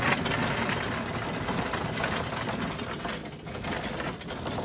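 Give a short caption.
Anchor chain paying out through an electric anchor windlass.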